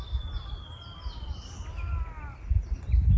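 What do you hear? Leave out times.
Outdoor ambience with wild birds calling: a run of short arched chirps and a long, slightly falling whistle.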